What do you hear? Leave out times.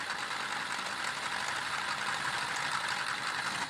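Corded electric drill with an 11 mm bit drilling into a steel wheel nut, to free a nut that spins together with its wheel stud because the stud's thread in the hub is stripped.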